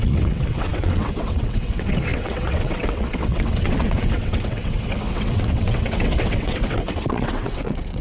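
Mountain bike riding downhill over rough dirt and rock: a steady rush of wind across a helmet-mounted camera's microphone, with tyre noise and many small knocks and rattles from the bike.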